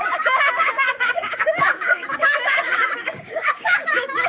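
A young child laughing hard: a rapid run of short, high-pitched giggles, several a second.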